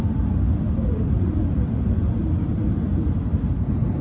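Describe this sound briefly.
Steady low roar of engines and airflow inside the cabin of an Airbus A380 in flight.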